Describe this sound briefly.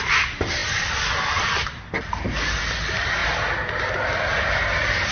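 Squeegee rubbing in repeated strokes over a wet vinyl decal on a boat hull, pushing out the soap-and-water solution and air bubbles from under the film.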